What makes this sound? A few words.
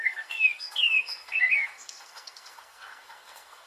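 bird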